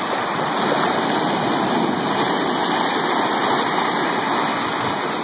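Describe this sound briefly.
Small waves washing up over sand and around rocks at the shoreline: a continuous rushing of surf that swells and eases.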